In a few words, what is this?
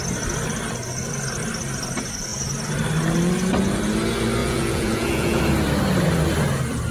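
car engine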